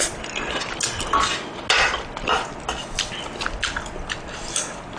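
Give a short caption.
Wooden spoon scraping and knocking against a shallow metal pan while the last of the sauce-coated noodles is scooped up, mixed with chewing and mouth sounds.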